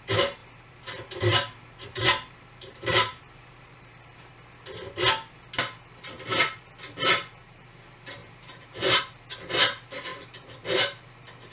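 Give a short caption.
Steel bow saw blade being worked by hand: first short, separate scraping strokes along the teeth in small bursts.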